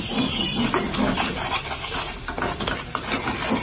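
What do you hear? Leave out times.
Bean and potato curry sizzling in a black kadai over a gas flame, with a metal spatula scraping and clicking against the pan as it is stirred.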